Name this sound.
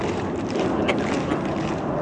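marching footsteps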